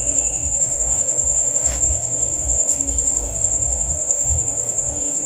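An insect trilling steadily: a high-pitched, fast, even pulse of many chirps a second, over a faint low rumble.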